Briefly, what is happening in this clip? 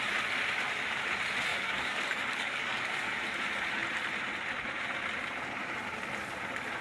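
Walnut peeling machine running: green walnuts churning in its grated, bladed steel drum under a water spray, making a steady, wet rushing noise.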